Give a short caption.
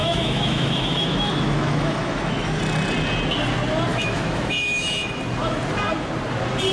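City street sounds: traffic noise with short car-horn toots and people's voices.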